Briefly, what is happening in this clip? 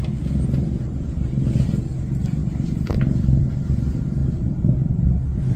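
Maine Coon cat purring, a steady low rumble.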